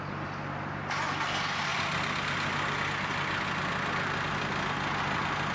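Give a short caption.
VW T5 camper van driving on the motorway.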